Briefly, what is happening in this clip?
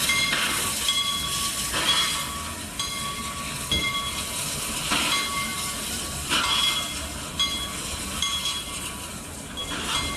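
Württemberg T3 steam tank locomotive moving slowly with steam hissing.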